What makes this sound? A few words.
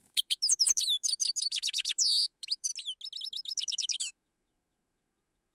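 goldfinch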